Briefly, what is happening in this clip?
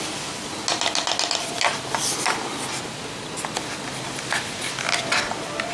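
Sharp clicks and taps of a Xiaomi Wiha precision screwdriver kit being handled.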